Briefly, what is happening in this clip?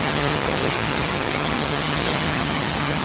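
Ocean surf washing over and around rocky ledges in a steady rush, with wind buffeting the microphone in low rumbles.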